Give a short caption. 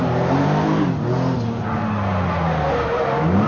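BMW E36 drift car's engine revving in repeated swells, pitch climbing and dropping again and again as the car is held sideways through drifts, over steady tyre and road noise.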